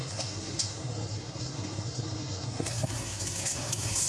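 Spatula stirring and scraping prawns in a non-stick kadai, with a light sizzle, over a steady low hum. Two small knocks of the spatula come about three seconds in.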